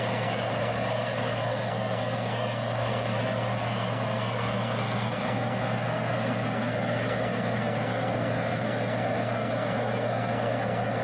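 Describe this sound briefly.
Gleaner R60 combine's diesel engine running steadily at a constant speed, a low even drone that does not change.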